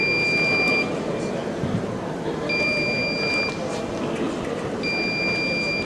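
Electric fencing scoring machine sounding three steady beeps, each about a second long and a couple of seconds apart, each one a registered hit.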